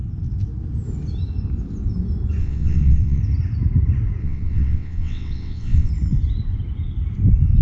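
Low rumble of wind on the microphone, with songbirds chirping and singing from about a second in.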